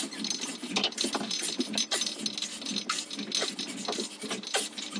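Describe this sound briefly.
Loose weight plates rattling and clinking on a barbell during squats and an overhead lift, a dense, irregular run of small metallic clicks and scrapes.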